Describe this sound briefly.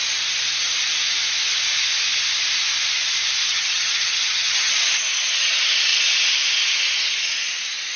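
Compressed air blasting out of a Sanborn air compressor's tank through the opened drain valve and copper drain line.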